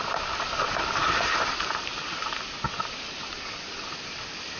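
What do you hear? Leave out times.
Woodland ambience.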